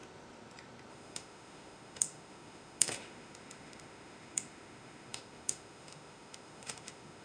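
Scattered small metallic clicks and taps of a lock pick and tension wrench working in the cylinder of an American Lock 5530 padlock, about eight in all at uneven intervals, the loudest a little past two and a half seconds in.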